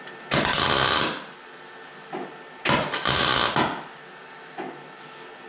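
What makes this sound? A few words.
welder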